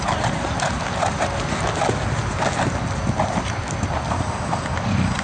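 Hoofbeats of a ridden grey mare on a sand arena: a run of sharp, uneven knocks, loudest in the first half and fainter in the second half as the horse moves away.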